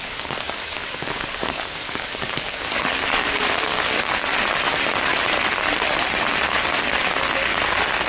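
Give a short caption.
Rain falling. It starts as many separate drops ticking irregularly.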